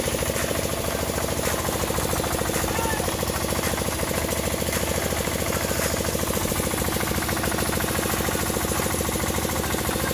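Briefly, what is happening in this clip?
Truck's diesel engine idling with a fast, even clatter.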